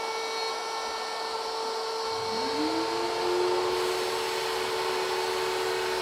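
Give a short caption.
Shapeoko CNC router running steadily, its spindle whining as a 6 mm single-flute end mill cuts a profile in aluminium plate.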